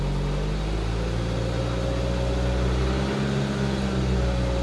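Car engine held at a raised speed of about 2,000 rpm, a steady hum whose pitch drifts slightly up and down as the throttle is held by foot.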